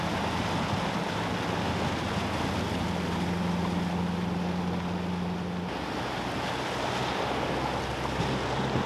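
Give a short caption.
V8 Land Rover Discovery 1 wading through a fast-flowing flooded river crossing: the engine pulls steadily with its revs slowly climbing, over the rush and splash of water around the wheels.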